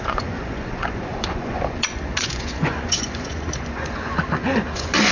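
Ice on a frozen folding aluminium lawn chair clinking and snapping in scattered sharp ticks as the chair is lifted and handled, with a louder rush of crackling ice about four and a half seconds in.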